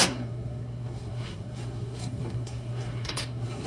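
Drill driver spinning out a ground screw from sheet-metal dryer base, stopping a fraction of a second in. After it, faint scattered clicks and taps as the loose screw and ground wire are handled.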